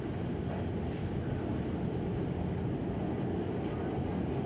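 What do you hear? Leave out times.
An R46 subway car running at speed, heard from inside the car: a steady rumble of wheels on rail, with faint clicks from the track.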